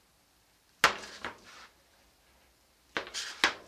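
Knife blade chopping through a soap bar and knocking down onto the die cutter and work surface: one sharp knock about a second in, then a quick cluster of knocks and scrapes near the end.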